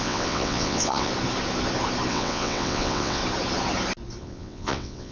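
Steady room-noise hiss with no speech, and a faint brief sound a little under a second in. About four seconds in, the hiss drops off abruptly to a quieter background, followed by a single short click.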